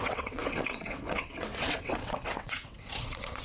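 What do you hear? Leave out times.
Close-miked eating of Kyochon Honey Combo fried chicken: repeated crunching bites through the crisp, honey-glazed coating and steady chewing of the meat, with many sharp crackles throughout.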